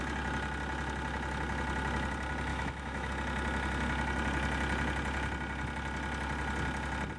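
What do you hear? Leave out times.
Yanmar 3TNV84T three-cylinder turbocharged diesel idling steadily, heard close up in the engine bay.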